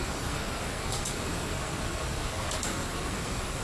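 Two computer mouse clicks about a second and a half apart, each a quick double tick of button press and release, over faint steady hiss.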